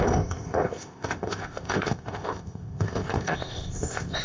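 Metal hand tools clinking and clattering as they are handled in a socket-and-spanner set case: a string of sharp clicks and knocks, the loudest just after the start.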